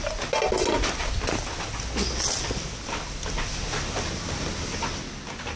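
A pot of soup bubbling over a strong wood fire, with small crackles and clicks from the burning wood. A louder clatter comes just under a second in and a sharp knock about one and a half seconds in.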